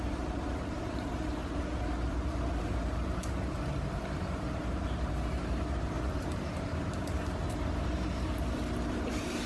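Steady low mechanical hum with several constant tones, with a few faint clicks and a brief rustle near the end.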